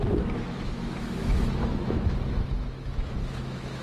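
Outboard-powered center-console boat running at speed through choppy inlet water: a steady engine drone mixed with rushing water, under wind buffeting the microphone.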